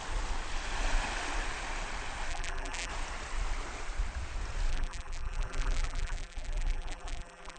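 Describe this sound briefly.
Wind buffeting the microphone, heard as a low rumble, over small waves lapping and washing against the stony loch shore.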